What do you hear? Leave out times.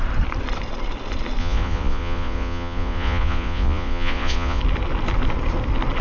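Mountain bike being ridden over rough trail, with scattered clicks and rattles from the bike and a heavy low rumble of wind on the microphone.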